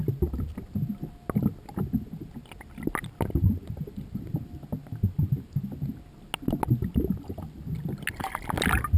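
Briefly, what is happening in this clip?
Water sloshing and slapping against a boat hull, heard through an underwater camera.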